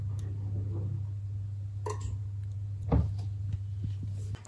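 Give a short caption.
Budgerigars making soft clicks and short scratchy chirps.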